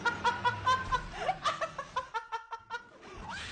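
A young woman laughing hard in quick repeated bursts, then near the end a drawn-out, high-pitched voice sound like a wailing cry.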